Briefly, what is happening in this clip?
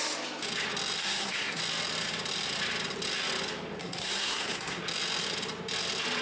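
Manual chain hoist on a steel gantry crane being hand-pulled to lift a heavy steel tank: the hoist's pawl clicking and the chain rattling in repeated uneven strokes, over a steady low hum.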